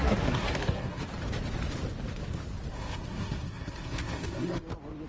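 Heavy wind buffeting a microphone in a gale, a dense low rumble that is loudest at first and eases off. A voice comes in faintly near the end.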